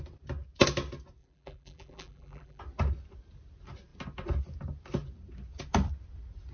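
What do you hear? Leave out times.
Plastic clips of a laptop screen bezel snapping loose as the bezel is prised off the lid by hand: irregular clicks and small cracks.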